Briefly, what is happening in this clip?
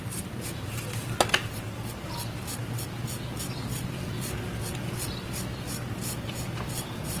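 Knife blade scratching lines into wet cement mortar.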